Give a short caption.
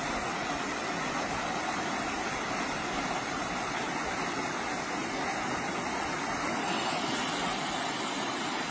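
Small creek cascading down a rocky waterfall: a steady rush of water.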